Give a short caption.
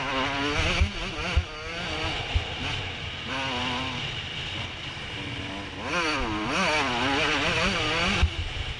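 Suzuki RM125 125cc two-stroke motocross engine revving up and falling off again and again as the bike is ridden round the track, with wind rushing past and a few sharp knocks over the bumps.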